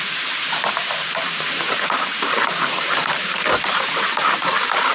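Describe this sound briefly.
Outdoor ambience.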